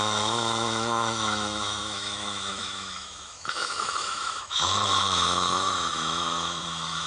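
A man snoring in his sleep: two long, drawn-out snores with a low buzzing tone, the second starting about a second after the first ends.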